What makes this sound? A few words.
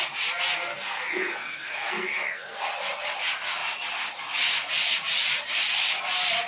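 blackboard eraser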